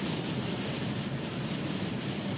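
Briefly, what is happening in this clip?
Heavy rain drumming on a car's windshield and roof, mixed with the hiss of tyres on a flooded road, heard from inside the moving car.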